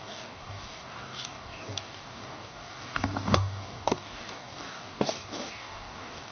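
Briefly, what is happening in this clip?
Clicks and light knocks of a small backpacking stove being handled and screwed onto a metal gas canister.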